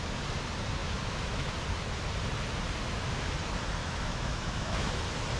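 Corlieu Falls, an 80-foot cascading waterfall, pouring: a steady, even rush of falling water.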